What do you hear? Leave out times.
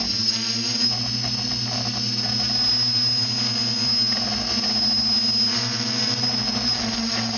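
Multirotor drone's electric motors and propellers whining steadily, heard close up from the camera on board as the drone lifts off and climbs.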